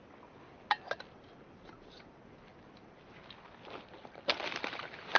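Rubber boots crunching through thin shore ice and wet ground, a few heavy steps near the end. Two sharp clicks come about half a second in.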